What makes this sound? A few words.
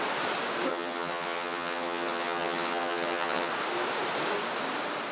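waterfall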